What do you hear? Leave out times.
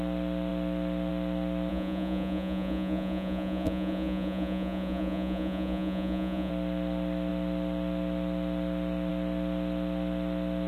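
Steady, faint electrical hum made of several constant tones, unchanging throughout.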